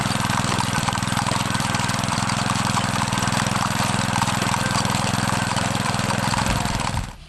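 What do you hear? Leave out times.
Honda walk-behind tiller's small four-stroke engine running steadily under load, its tines churning through dry grass and soil.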